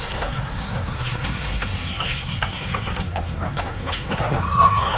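A hen in a wire cage making soft clucking sounds as she lays an egg, with scattered light clicks over a low steady rumble. A brief thump comes right at the start.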